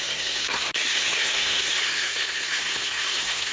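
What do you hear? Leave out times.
Red-tail fish frying in hot oil in a wok.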